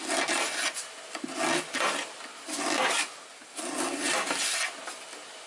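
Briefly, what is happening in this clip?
Kitchen knife chopping a red onion on a metal tray.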